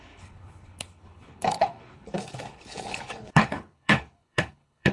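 Kitchen knife chopping garlic and ginger on a wooden cutting board: four sharp chops about half a second apart in the second half, after a single click and some handling noises.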